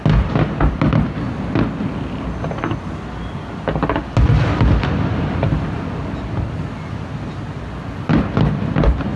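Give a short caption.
Aerial firework shells bursting with sharp bangs.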